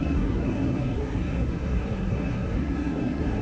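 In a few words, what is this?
jet engine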